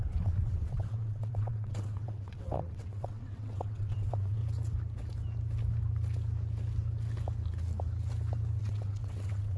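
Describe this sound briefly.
Footsteps on a muddy woodland path, heard as scattered irregular soft clicks over a steady low rumble.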